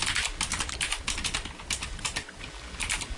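Computer keyboard typing: quick runs of keystrokes with short pauses between them.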